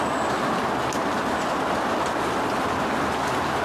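Steady outdoor background rush, even and unbroken, with a single small click about a second in.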